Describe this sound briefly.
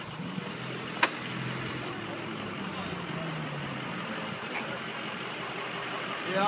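Off-road pickup truck's engine running as it drives.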